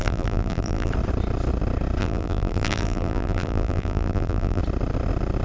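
Steady low rumble on the camera's microphone, with a few faint clicks in the first half.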